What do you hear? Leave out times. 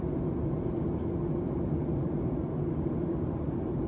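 Steady cabin noise of a Boeing 737 MAX 8 heard from a window seat near the rear: an even rumble of its CFM LEAP-1B jet engines and airflow, with no change in level.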